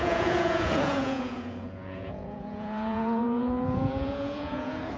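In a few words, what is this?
race car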